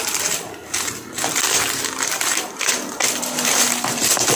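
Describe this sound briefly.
Clear plastic shrink-wrap on a phone box crinkling and tearing as it is pulled off by hand.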